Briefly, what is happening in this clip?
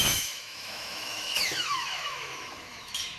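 Electric mitre saw cutting aluminium profile.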